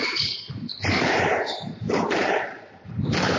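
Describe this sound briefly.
Squash rally.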